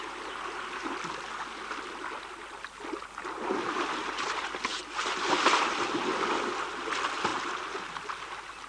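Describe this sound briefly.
Young African elephants sloshing and splashing in a shallow waterhole as they wallow and wrestle.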